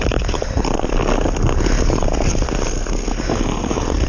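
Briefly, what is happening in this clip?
An ATV riding across rough, choppy ice, its tyres crunching and crackling over the frozen surface in many small sharp clicks above a steady low rumble.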